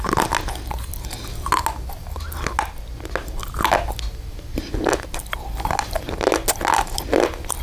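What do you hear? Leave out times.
Close-miked ASMR biting and crunching of hard white sticks: a long series of sharp, dry crunches.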